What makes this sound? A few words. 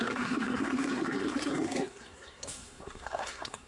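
liquid pouring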